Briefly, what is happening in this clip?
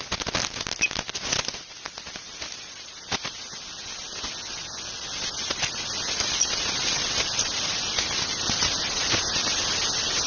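Sharp metallic clicks and knocks from hand work on a steel rail track, over a steady hiss.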